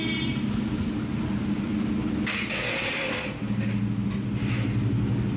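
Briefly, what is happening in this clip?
Passing motor traffic: vehicle engines running, with short horn-like tones.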